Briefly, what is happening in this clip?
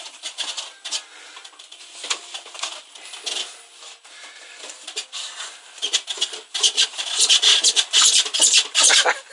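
A dog mouthing and tugging a thick rope tied to a wooden bedpost, the rope rasping and rubbing against the post and bedding in a quick run of scratchy strokes.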